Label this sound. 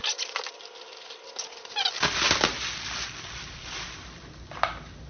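plastic bag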